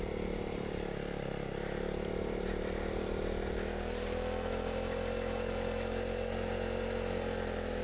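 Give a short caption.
KTM 390 Duke's single-cylinder engine running as the motorcycle rides a dirt and gravel track, its pitch rising and falling with the throttle.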